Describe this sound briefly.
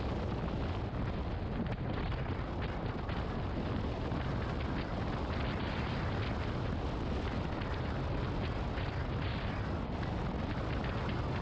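Wind buffeting the camera microphone on a motorcycle riding at speed, a loud steady rumble with constant gusts, over the engine and tyre noise.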